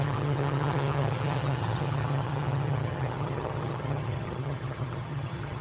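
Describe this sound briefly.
An off-road SUV's engine running at low revs, a steady low hum that swells and eases, with rushing noise from tyres and wind over it.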